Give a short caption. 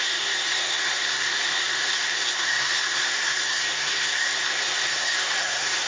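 Festool Trion jigsaw fitted with a bi-metal blade cutting steadily through a pine drawer front.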